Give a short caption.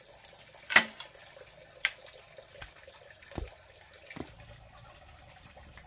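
Bamboo slats and poles knocking and clattering as they are handled.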